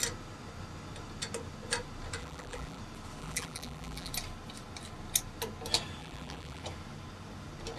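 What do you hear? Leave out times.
Scattered light metallic clicks and taps of a wrench and fittings being worked by hand, as a hose and pressure gauge are connected to the tank's compressed-air engine-start system.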